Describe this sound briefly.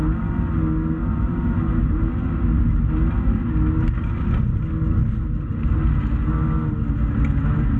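Racing hatchback's engine heard from inside the cabin, running hard with its pitch climbing under acceleration.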